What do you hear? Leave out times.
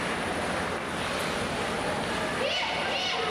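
Ice hockey game sound in a large, mostly empty arena: a steady wash of rink noise with players' distant shouts and calls.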